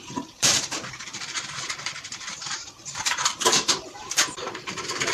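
Knocks, clicks and scraping of a ceramic wash basin being set on its wall mounting, then a tap being fitted into it and fastened from underneath. The three sharpest knocks come about a second in and around the middle.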